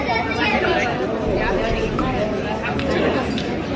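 Background chatter: several people talking at once, no words clear, with a few faint clicks.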